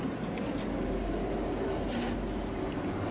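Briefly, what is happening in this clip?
Steady mechanical rumble and din from an arcade prize-pusher machine and the arcade around it, over a constant low hum, with a few light clicks.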